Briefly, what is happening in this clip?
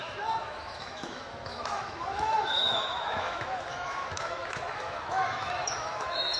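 Gym game noise in a large echoing hall: many spectators talking and calling out at once.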